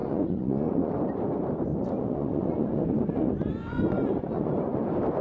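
Steady outdoor rushing noise on the camera microphone, with a single distant shout about three and a half seconds in.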